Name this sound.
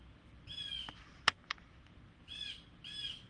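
blue jay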